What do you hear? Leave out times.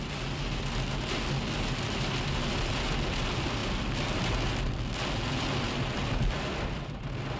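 Heavy downpour drumming on a car's windshield and roof, heard from inside the cabin as a steady, dense hiss of rain.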